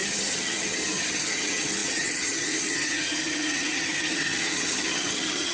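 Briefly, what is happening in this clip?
Electric motor and reduction gearbox of a three-roll pipe bending machine running with its chain-driven rollers turning empty: a steady hum under a rough mechanical noise.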